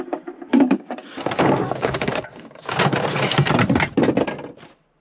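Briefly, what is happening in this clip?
Handling noises in a small cab: a run of light clicks and knocks as a plastic hot pot is set down.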